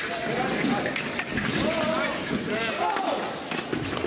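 Fencers' footwork tapping and stamping on the piste, with a few sharp clicks, over a steady babble of voices in a busy competition hall.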